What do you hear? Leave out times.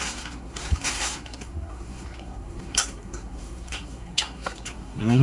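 Plastic takeout container, fork and plastic bag rustling and clicking as food is handled and eaten.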